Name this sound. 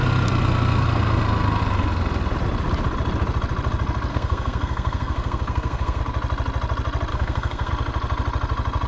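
motorcycle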